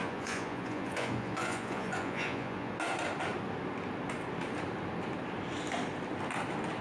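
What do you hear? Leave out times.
Plastic parts of a Nerf Zombie Strike Scravenger blaster being handled and snapped together during assembly: irregular clicks, knocks and rattles of hard plastic.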